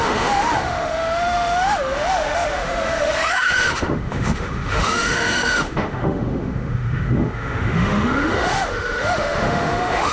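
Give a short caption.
Four-inch FPV freestyle quadcopter's brushless motors and propellers whining, the pitch climbing sharply and dropping back several times as the throttle is punched and cut. A rushing noise fills the gaps between.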